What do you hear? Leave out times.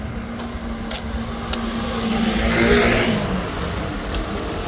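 Street traffic.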